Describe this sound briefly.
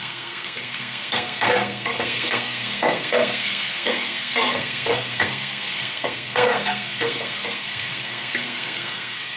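Chopped capsicum and egg frying in a metal wok on a gas stove, a steady sizzle under sharp knocks and scrapes of a metal slotted spatula against the pan as the mixture is stirred.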